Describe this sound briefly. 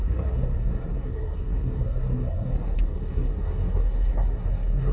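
Peterbilt semi-truck's diesel engine running at low speed as the truck manoeuvres slowly, heard from inside the cab as a steady low drone.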